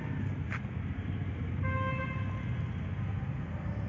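Road traffic rumble with a vehicle horn sounding once, a single steady tone lasting just under a second, about two seconds in.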